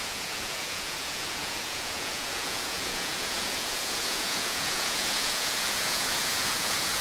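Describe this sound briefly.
Waterfall.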